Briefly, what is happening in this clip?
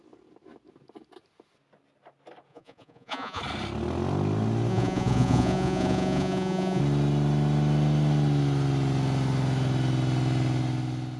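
Suzuki Carry kei truck's carbureted 660cc three-cylinder engine started cold on the manual choke.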